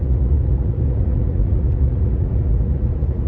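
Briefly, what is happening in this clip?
Scania R450 lorry on the move.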